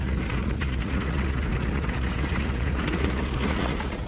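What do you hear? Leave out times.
Mountain bike riding fast on a trail: a steady rumble of wind on the microphone and tyres rolling over the ground, with many small rattles and clicks from the bike.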